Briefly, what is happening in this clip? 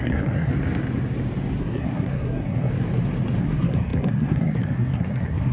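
V8 engines of vintage Trans Am race cars running at low speed.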